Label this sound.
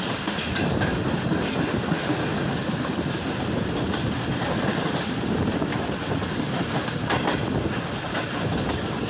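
train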